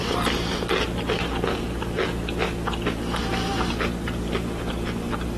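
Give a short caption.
Crisp air-fried bow tie pasta chips crunching as they are bitten and chewed.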